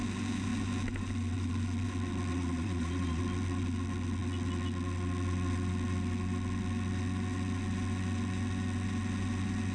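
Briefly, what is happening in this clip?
Motorcycle engine running steadily at road speed, picked up close by a camera mounted on the bike, its note shifting slightly a few times.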